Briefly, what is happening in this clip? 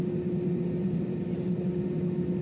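Jet airliner engines at low power as the plane taxis, heard inside the passenger cabin: a steady, even hum with a constant droning tone that neither rises nor falls.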